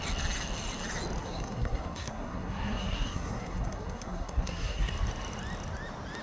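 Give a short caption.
Wind rumbling on the microphone, with faint short rising chirps from small animals scattered through it.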